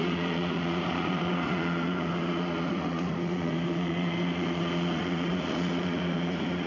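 Outboard motor of a rigid inflatable boat running steadily at full speed, a constant drone under the rush of water and wind.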